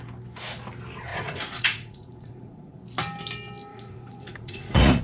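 Light kitchen clinks, then a sharp metal tap on a stainless steel stand-mixer bowl about three seconds in that rings for about a second, followed by a heavy clunk near the end.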